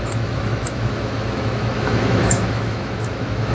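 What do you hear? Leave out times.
A steel pick working a guide band out of the seal groove in a pneumatic actuator's end cap: small, irregular clicks and scrapes of metal on the cap, over a steady low hum.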